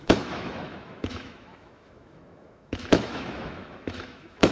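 A 16-shot, 25 mm consumer fireworks cake firing: three sharp bangs of shells bursting, shortly after the start, about three seconds in and near the end, with quieter pops between them. Each bang trails off into an echo.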